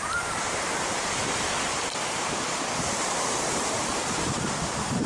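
Surf washing onto a sandy beach, a steady rushing of waves, with wind buffeting the microphone in gusts that grow stronger near the end.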